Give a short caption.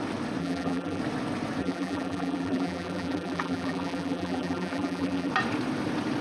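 Pan of chicken curry with potatoes and carrots cooking with a steady sizzle.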